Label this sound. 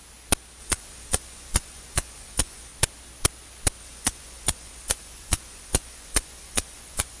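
clicks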